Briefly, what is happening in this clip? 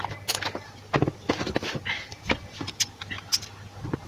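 Scattered light clicks and knocks of a handheld dynamic microphone and its cord being picked up and handled.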